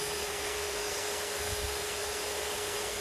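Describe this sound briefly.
Progen 9720 HG electric concrete core drill switched on and running free with its core bit spinning in the air, not cutting. The motor runs at a steady speed: an even, loud hum with one steady tone in it.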